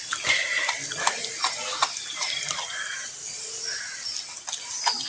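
Dalmatian mother dog licking and mouthing a newborn puppy free of its birth sac: wet licking and smacking clicks, with a few short faint squeaks.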